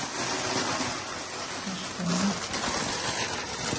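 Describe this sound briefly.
Clear cellophane wrap crinkling and rustling as hands gather it up and twist it closed around a gift tray, with many small crackles.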